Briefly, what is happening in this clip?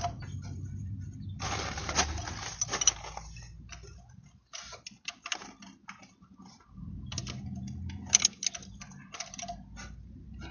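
Socket ratchet clicking in short strokes while a diesel engine's glow plug is unscrewed from the cylinder head.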